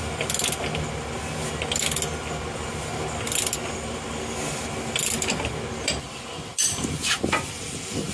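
Ratchet wrench clicking in short runs as it is swung back and forth on the pinion nut of a truck's front differential, with a couple of sharper metal knocks a little past the middle.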